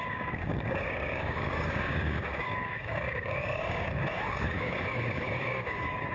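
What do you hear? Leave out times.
Onboard sound of an electric RC truck driving hard: the brushless motor whines, rising and falling in pitch as the throttle comes on and off, over steady tyre and wind noise.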